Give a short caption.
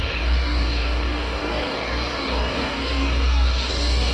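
Radio-controlled MAN tipper truck's simulated diesel engine sound running steadily as the loaded model drives over the dirt track.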